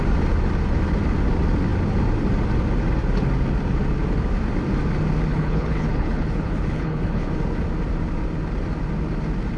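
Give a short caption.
Steady road and engine noise of a car being driven.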